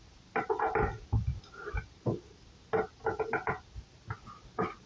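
Light knocks and clicks of a Lee-Enfield No. 4 rifle being handled and turned over on a wooden table, its wooden stock and metal fittings knocking against the tabletop. The knocks come in two bunches, about a second in and again around three seconds in.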